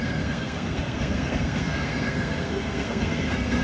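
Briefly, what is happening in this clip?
A train running on the rails at the station.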